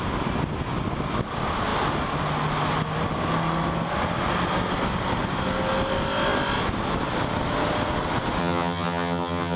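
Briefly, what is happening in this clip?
Honda Integra DC2 race car heard from inside the cabin at track speed: its four-cylinder engine is driven hard, its pitch climbing and dropping back again and again, over a steady rush of road and wind noise.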